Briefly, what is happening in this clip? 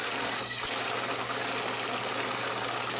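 AccuBanker AB1100 Plus banknote counter running, starting suddenly: a steady motor hum under a rapid flutter of bills riffling through the feed as a stack of notes is counted.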